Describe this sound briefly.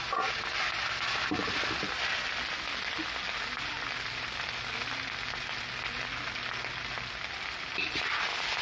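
Cooked rice being stir-fried into sinangag (Filipino fried rice) in a hot metal pan: steady sizzling, with the spatula clicking and scraping against the pan as it turns the rice.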